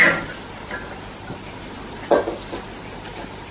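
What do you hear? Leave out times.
Dog eating from a stainless steel bowl on the floor, its muzzle knocking and clinking the metal bowl.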